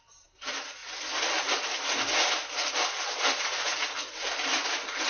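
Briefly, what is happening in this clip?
Clear plastic bag crinkling and rustling as cheese-topped ciabatta rolls are pulled out of it by hand.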